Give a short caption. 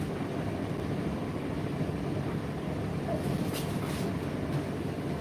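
Indesit IDC8T3 condenser tumble dryer running mid-cycle: a steady low hum and rumble from the motor and turning drum, with a few light clicks scattered through it.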